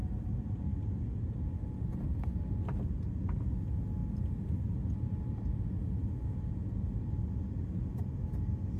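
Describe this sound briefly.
Boeing 787-9 cabin noise at a window seat during landing: a steady low rumble of engines and airflow.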